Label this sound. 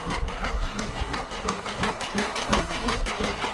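pile driver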